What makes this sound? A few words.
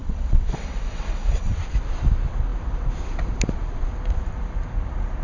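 wind noise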